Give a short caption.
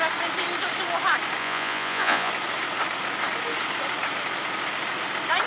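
An off-road 4x4's engine running steadily, under indistinct voices of people nearby and scattered short knocks and clicks.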